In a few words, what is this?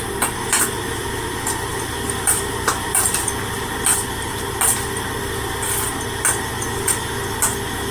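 spoon and bowl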